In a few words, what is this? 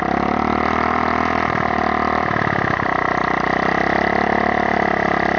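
motorcycle engine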